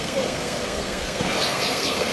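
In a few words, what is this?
river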